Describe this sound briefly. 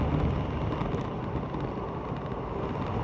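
Traffic and engine noise from riding along a city road.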